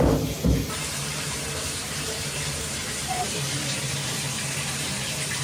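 A few short knocks, then from about half a second in, water running steadily.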